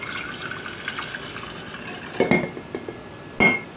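Warm water pouring from a glass measuring cup into a large empty glass jar, a steady splashing for about two and a half seconds. A light tap follows, then near the end a single sharp, ringing knock of glass.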